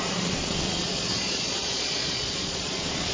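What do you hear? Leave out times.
CNC drilling machine running.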